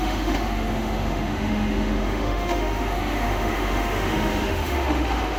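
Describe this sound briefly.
Caterpillar wheel loader's diesel engine running under load as it works.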